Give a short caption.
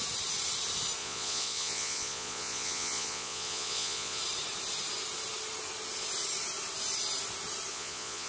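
A steady, rough hiss.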